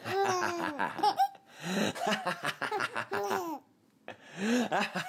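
Baby boy laughing hard in runs of quick, high-pitched laughs, with a short break for breath about three and a half seconds in.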